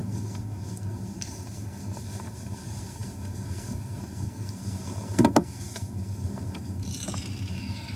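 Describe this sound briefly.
Steady low road and engine drone heard from inside a moving car's cabin.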